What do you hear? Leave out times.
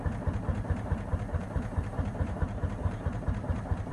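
Lanz Bulldog tractor's single-cylinder two-stroke hot-bulb engine idling, an even, steady beat of exhaust pulses.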